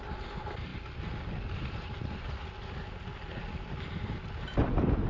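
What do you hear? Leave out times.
Noise of riding a bicycle: tyres rolling with wind on the microphone.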